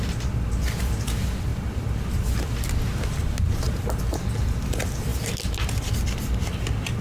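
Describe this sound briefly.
1989 Upper Deck baseball cards being slid into clear plastic sleeves and a rigid top loader: soft plastic scraping and rustling with a few short, sharp clicks scattered through, over a steady low hum.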